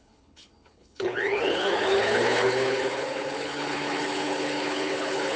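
Benchtop thickness planer switched on about a second in: its motor and cutterhead whine up to speed within a second, then run steadily at full speed.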